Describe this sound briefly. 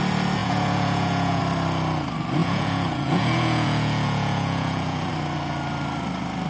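Motorcycle engine heard from the rider's helmet on the move.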